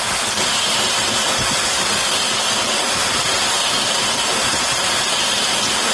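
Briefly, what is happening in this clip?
Ender 5 Pro 3D printer rebuilt with a ZeroG Mercury 1.1 kit, printing at high speed: a steady rushing hiss of air from its CPAP part-cooling blower, with the whine of the stepper motors. There are a few brief surges of noise.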